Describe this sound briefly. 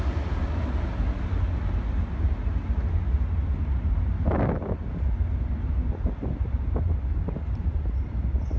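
Passenger train running over a steel truss railway bridge.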